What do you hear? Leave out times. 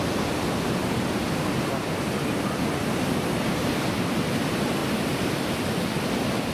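Heavy surf on a rough, storm-stirred sea: waves breaking and washing through the shallows as a continuous, steady rush of white water.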